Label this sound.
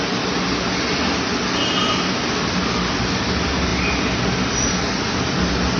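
background noise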